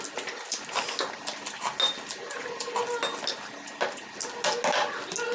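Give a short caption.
Eating sounds from two people eating biryani by hand off plastic plates: scattered small clicks, taps and mouth sounds.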